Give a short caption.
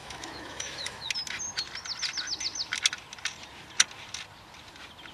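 A songbird singing.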